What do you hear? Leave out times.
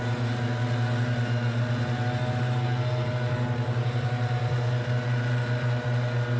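Several two-stroke backpack leaf blowers running together at full throttle, a steady loud engine drone with the blowers' air rush.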